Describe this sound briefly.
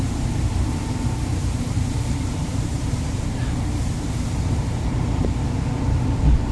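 Steady rushing hum of running shop equipment, such as ventilation or a compressor.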